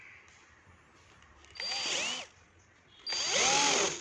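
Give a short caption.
Cordless drill run in two short bursts, spinning up and winding down each time, boring a small pilot hole for the motor's mounting screws.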